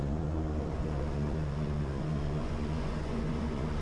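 Propeller engine of a small jump aircraft running steadily on the ground, heard from inside the cabin through the open door, with an even, unchanging pitch.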